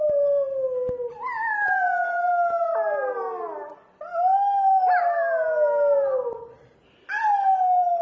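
Small dog howling in several long drawn-out notes, each sliding down in pitch, with short breaks between them.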